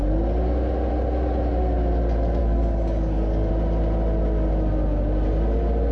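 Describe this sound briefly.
Bobcat 864 compact track loader's diesel engine running steadily as it pushes soil into a trench, its pitch wavering slightly under load.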